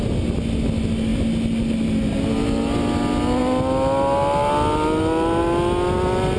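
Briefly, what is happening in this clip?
Sport motorcycle engine heard from onboard at speed, over heavy wind rush.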